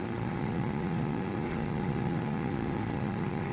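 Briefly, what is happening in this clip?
Danby Designer microwave oven running: a steady hum made of several fixed tones. There is no sparking or crackling from the ceramic knife inside.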